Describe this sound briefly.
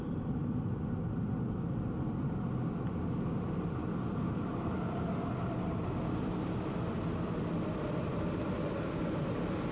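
Athens Metro electric multiple-unit train approaching through the tunnel and running into the underground station.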